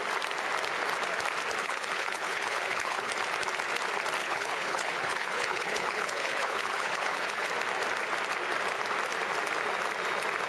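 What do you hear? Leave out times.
A packed football stadium crowd applauding steadily: a dense, even wash of thousands of hands clapping, with individual claps crackling through, and the players on the pitch clapping along.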